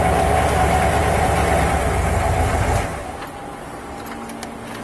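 Oldsmobile 455 big-block V8 idling while the power convertible top lowers, with a steady mid-pitched motor tone over the engine. The engine cuts off abruptly about three seconds in, leaving a few faint clicks.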